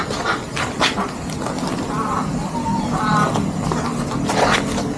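Kittens mewing: three short, high calls come close together in the middle, along with a few sharp taps and scuffs.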